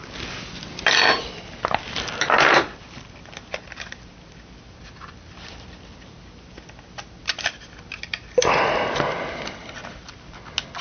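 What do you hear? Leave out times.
Small clicks, taps and light scrapes of hands working on an opened Nintendo Switch's plastic and metal frame, freeing the LCD ribbon cable and lifting the panel out.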